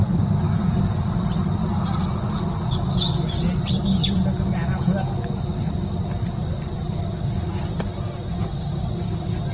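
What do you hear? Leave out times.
Steady, high-pitched drone of insects singing in the forest.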